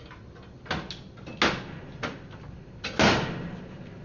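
Four light knocks and clicks as the range's glass-ceramic main top assembly is handled and set back down onto the cabinet frame. The last knock, about three seconds in, is the loudest and rings briefly.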